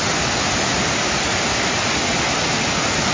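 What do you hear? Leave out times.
Several waterfalls spilling over a cliff into a lake pool: a steady, even rush of falling and splashing water.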